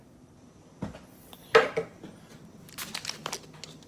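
A cardboard trading-card box being handled and set down on the table: a knock about a second in, a sharp louder knock just before the two-second mark, then a quick run of crinkling from the packaging.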